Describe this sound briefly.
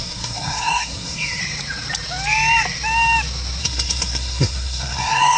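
Infant long-tailed macaque calling: short cries that rise and fall in pitch, in quick runs of two to four, again and again.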